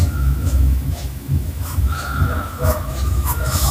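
Pencil scratching faintly on a book page in a few short strokes, drawing straight lines between printed dots.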